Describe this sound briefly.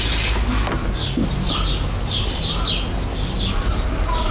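Small birds chirping over and over in short falling notes, with light rustling of leaves and stems.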